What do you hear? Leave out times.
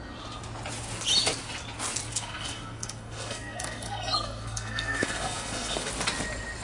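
Sulphur-crested cockatoo wings flapping as the bird comes down onto a wooden railing, with scattered light knocks and rustles.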